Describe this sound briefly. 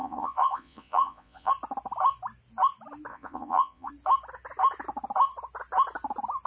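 White-breasted waterhen calls: a short note repeated over and over.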